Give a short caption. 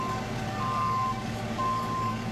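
Diesel engines of an asphalt paver and a road roller running.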